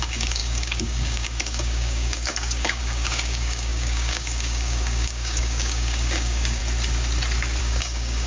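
Slices of luncheon meat sizzling in hot oil in a nonstick frying pan, with a steady hiss and scattered clicks and scrapes from a slotted spatula turning them against the pan. A low steady hum runs underneath.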